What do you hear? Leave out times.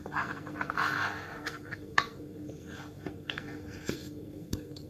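Hands handling a cardboard watch box and lifting the watch out on its cushion.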